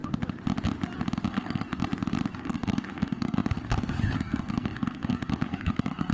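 Aerial fireworks display: a rapid, unbroken barrage of shell bursts and crackle, with a sharper bang about halfway through.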